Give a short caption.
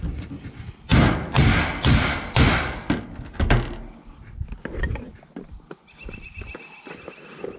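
Scattered knocks, clunks and clicks from sheet-metal ridge cap and roofing being handled and fitted.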